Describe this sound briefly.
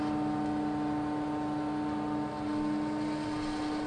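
New Holland self-propelled forage harvester running under load as it chops standing sweet corn: a loud, steady hum of several tones over the rush of crop going through the head.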